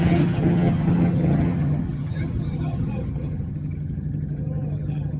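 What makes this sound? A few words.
ATV engine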